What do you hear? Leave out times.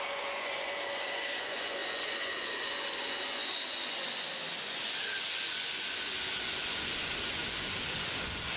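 Antonov An-225 Mriya's six turbofan jet engines running as the huge aircraft flies low past. The engine whine falls slowly in pitch.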